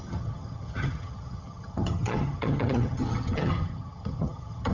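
Kitchen cabinet being opened and shut, with knocks and clatter. There is a cluster of them starting about two seconds in, and the sharpest knock comes about three and a half seconds in.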